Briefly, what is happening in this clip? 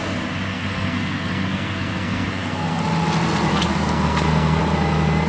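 CLAAS forage harvester running under load, its dense rush of chopped maize blowing into a silage trailer over the engine.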